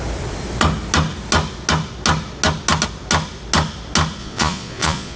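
Hammer tapping a bolt through a leaf spring eye, its spacers and a steel slipper spring box, with rapid even taps about three a second that start about a second in. The bolt is a tight fit and is being driven all the way through.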